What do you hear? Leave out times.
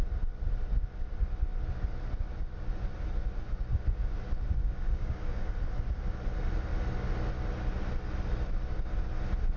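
Hitachi air-conditioner outdoor unit running loud: a steady hum from the compressor and fan with a fast, continuous rattling clatter. The uploader takes the noise for a fault in the unit.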